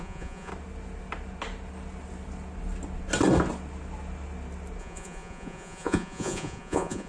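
A large black finned aluminium heatsink carrying an amplifier board being handled on a wooden workbench: one loud thump about three seconds in as it is tipped down onto the bench, then a few lighter knocks as it is stood back upright.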